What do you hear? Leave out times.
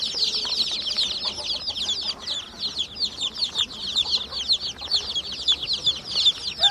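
A large crowd of newly hatched chicks peeping nonstop, dozens of high, shrill cheeps overlapping into a continuous chorus.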